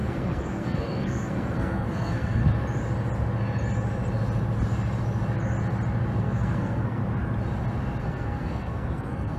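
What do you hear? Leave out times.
Diesel locomotive engine running with a steady low hum as a freight train moves away, growing slowly fainter.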